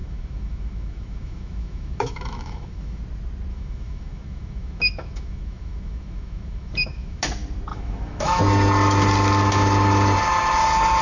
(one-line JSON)
{"title": "Aldwarke Lane, Rotherham, hot drinks dispenser", "date": "2010-07-06 18:14:00", "description": "Hot drinks dispenser", "latitude": "53.45", "longitude": "-1.33", "altitude": "27", "timezone": "Europe/London"}